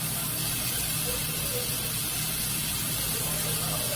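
Kitchen faucet left running, an even, steady hiss of water, with a sharp click right at the start.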